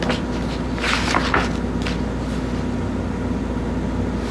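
Pages of a picture book being handled and turned, a short paper rustle about a second in ending in a sharp tap, over quiet room tone with a faint steady hum.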